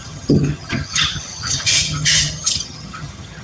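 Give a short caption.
Close-up eating sounds of a person eating rice by hand: chewing and small wet mouth clicks, with fingers working the rice on the plate. Scattered sharp ticks run through.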